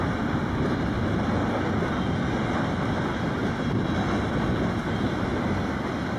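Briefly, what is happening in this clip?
Wind blowing across the microphone: a steady, gusting rumble with no distinct events.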